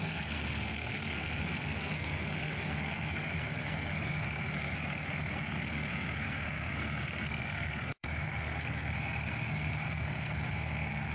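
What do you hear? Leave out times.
Combine harvester's engine and threshing machinery running steadily at working speed in a muddy paddy field.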